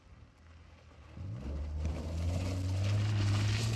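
A vehicle engine picks up about one and a half seconds in, rising in pitch, then runs steadily under throttle with a hiss over it.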